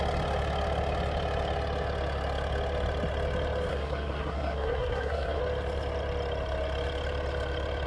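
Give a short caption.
1939 Fordson Model N tractor's four-cylinder engine running steadily under load as it pulls a trailed plough.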